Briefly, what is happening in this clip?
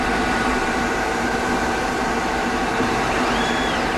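Emco Compact 5 PC CNC lathe running a program: a steady machine hum with several constant tones from the spindle drive.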